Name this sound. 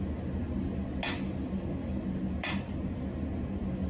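metronome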